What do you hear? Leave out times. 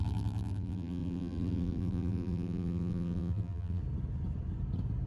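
Harley-Davidson Iron 883's air-cooled V-twin engine running and pulling away.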